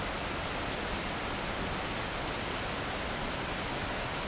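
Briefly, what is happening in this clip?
Steady, unbroken rush of running water from a forest creek and its waterfall, an even hiss that does not change.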